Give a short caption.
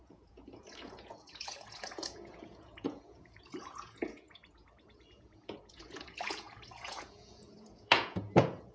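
Water being poured into a stainless steel pot of sugar to make syrup.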